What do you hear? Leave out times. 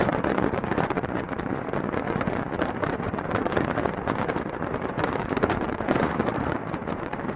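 Wind buffeting a helmet-mounted camera's microphone on a moving motorcycle, with the bike's engine running underneath.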